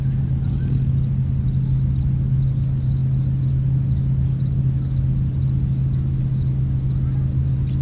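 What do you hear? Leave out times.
Outdoor ambience: a steady low hum.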